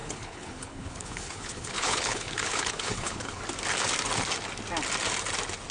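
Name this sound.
wind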